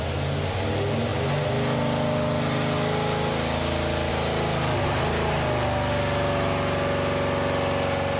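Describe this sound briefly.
Chevrolet 454 big-block V8 running at full load on an engine dynamometer, breathing through a four-barrel carburetor on its stock cast-iron intake.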